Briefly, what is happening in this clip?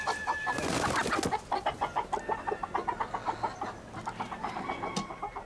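Bantam chickens clucking and squawking.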